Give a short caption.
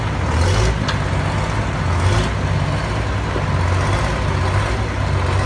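Warner Swasey 45-ton truck crane's engine running steadily as the crane drives slowly, with a few short clicks over the drone.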